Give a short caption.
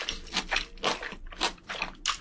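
Close-miked eating.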